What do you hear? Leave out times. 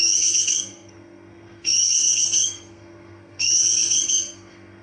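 Caged white-eye (pleci) singing in breeding condition (birahi).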